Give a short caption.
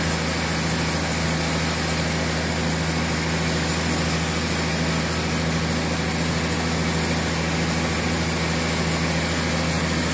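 Large industrial band sawmill running steadily, its blade cutting lengthwise through a big dried tamarind log, with a constant low motor hum under the sawing noise.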